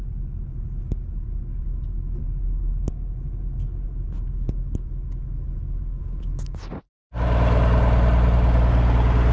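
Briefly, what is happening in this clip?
Irrigation pump engine running steadily at a constant speed.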